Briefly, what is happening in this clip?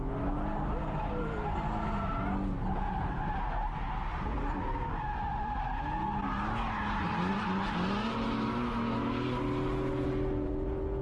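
Drift car engine revving up and down hard through a drift, with tires squealing and skidding. The engine pitch rises and falls again and again.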